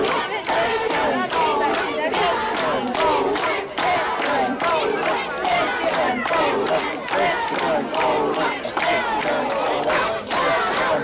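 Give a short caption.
A crowd of schoolchildren shouting together, loud and unbroken, with many voices overlapping.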